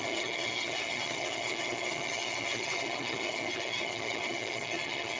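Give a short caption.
KitchenAid stand mixer running steadily, its dough hook kneading a stiff dough into a ball: a constant motor whine.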